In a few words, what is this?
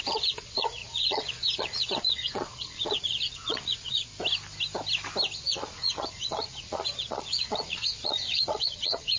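chicks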